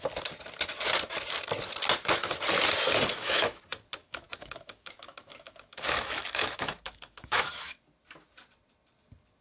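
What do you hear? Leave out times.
A Funko Pop box being opened by hand, its cardboard and plastic packaging handled. A few scattered taps and rustles come first.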